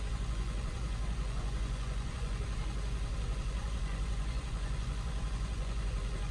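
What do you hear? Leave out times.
Tow truck engine idling steadily, heard from inside the cab.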